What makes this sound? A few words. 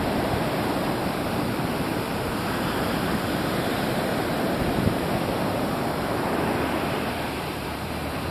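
ocean surf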